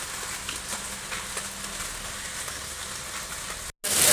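Heavy monsoon rain falling steadily, a dense hiss with scattered drops ticking. Just before the end it breaks off for an instant and comes back much louder: a downpour pelting onto waterlogged ground and standing water.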